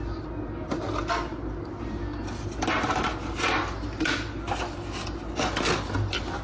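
Silicone spatula scraping and stirring cake batter in a plastic bowl: a string of short scrapes and soft knocks against the bowl, most of them in the second half, over a low steady hum.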